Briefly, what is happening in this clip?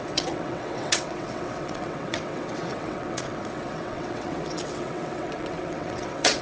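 Screen bezel of an HP Envy 15 laptop being pried off by hand: scattered sharp clicks and snaps, about twenty at irregular intervals, as its snap-in clips let go. A steady hum runs underneath.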